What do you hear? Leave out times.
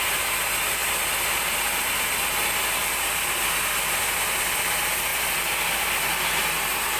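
A 36-inch band sawmill's blade cutting lengthwise through a large mahogany log, with the machine running. The sound is a steady, loud, mostly high-pitched sawing noise that carries on without a break.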